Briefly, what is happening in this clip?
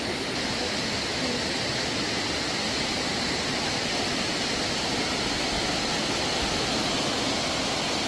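Waterfall pouring with a dense, steady rush of water.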